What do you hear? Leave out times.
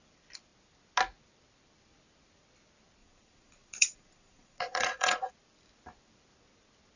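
Hard plastic parts of a Transformers Masterpiece Ratchet action figure clicking and snapping as they are handled and fitted. There are a few single clicks.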